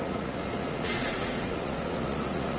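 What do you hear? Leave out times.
Nanospider needle-free electrospinning machine running.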